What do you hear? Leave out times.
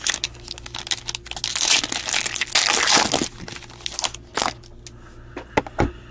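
Trading-card pack wrapper being torn open and crinkled by hand, in irregular crackling bursts mixed with sharp clicks and taps as cards and plastic card holders are handled.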